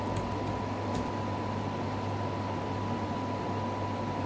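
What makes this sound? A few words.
background hum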